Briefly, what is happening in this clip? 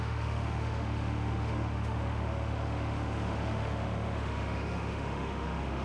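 A motor vehicle's engine running with a steady, unchanging low rumble.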